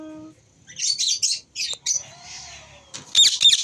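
Yellow (lutino) Indian ringneck parakeet giving harsh, high-pitched squawks: a short burst about a second in, then a louder run of screeches near the end.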